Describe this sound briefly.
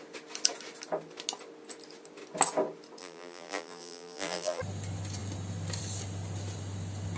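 Small clicks and knocks of a plastic T5 fluorescent tube fitting being pried apart with a flathead screwdriver and handled.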